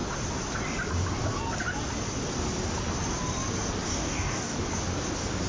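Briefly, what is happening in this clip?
Steady rush of churning white water in a river-rapids ride channel, with faint voices of people nearby.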